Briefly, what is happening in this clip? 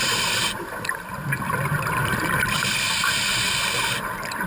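Scuba regulator breathing underwater.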